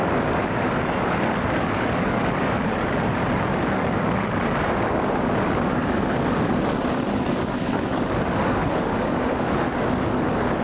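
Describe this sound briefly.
Small FPV drone's motors and propellers humming steadily, with a faint steady tone, mixed with wind rushing over the microphone of the camera on board.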